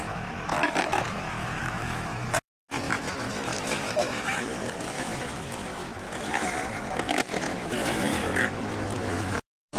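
Skateboard wheels rolling on rough asphalt, a steady rumble with scattered sharp knocks of the board being popped and landing during flip tricks. The sound cuts out briefly twice.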